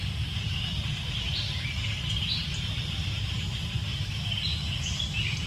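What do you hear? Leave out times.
Birds chirping.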